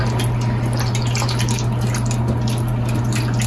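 Soft wet squelching and irregular clicks of yogurt-marinated chicken pieces being mixed in a bowl, over a steady low electrical hum.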